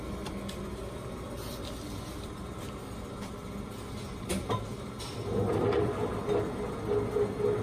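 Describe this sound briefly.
Large Poreba TPK80 engine lathe: a few clunks as the headstock gear-change levers are shifted.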